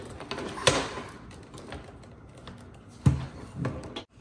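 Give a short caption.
Small metal clicks and rubbing as a part is turned by hand onto a kitchen faucet's threaded brass mounting shank.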